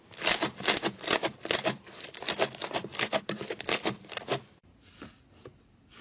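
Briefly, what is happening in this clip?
Hands pressing and squeezing slime, making wet crackling and popping as trapped air bursts.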